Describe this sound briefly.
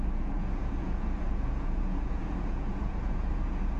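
Steady running noise heard inside a Solaris Urbino 18 IV electric articulated bus on the move: a continuous deep road and tyre rumble with faint steady tones over it.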